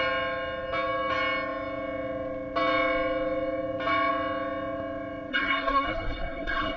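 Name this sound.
church bell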